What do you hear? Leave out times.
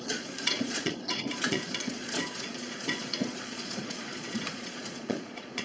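Wooden pestle scraping and rubbing around inside a perforated metal cone sieve, squishing pokeberries through the holes: a run of irregular scrapes, clicks and wet squelches.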